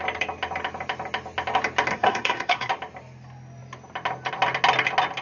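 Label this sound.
ratchet wrench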